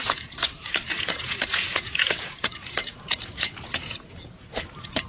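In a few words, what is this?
hand shovel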